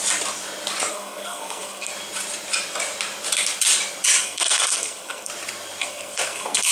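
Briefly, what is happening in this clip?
Hands handling small hardware parts and opening an SSD's cardboard and plastic packaging on a tabletop: irregular clicks, taps and rustles.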